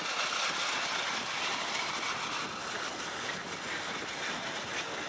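Steady rushing, rattling noise of a shopping cart speeding downhill on pavement.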